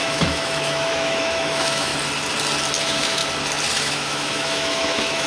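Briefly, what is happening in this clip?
Upright vacuum cleaner running steadily over carpet, its motor hum under a rushing airflow hiss.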